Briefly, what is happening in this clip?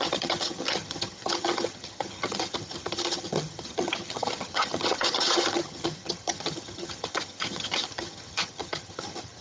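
A sheet of paper being folded and creased by hand.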